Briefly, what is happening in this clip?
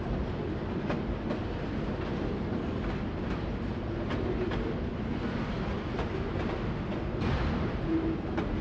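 Autorack freight cars of a long train rolling slowly past over a road crossing, their wheels clacking steadily over the rail joints.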